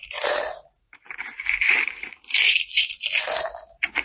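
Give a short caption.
Small plastic and pearl beads scooped with a plastic scoop and poured into a glass jar, clattering and clinking in bursts.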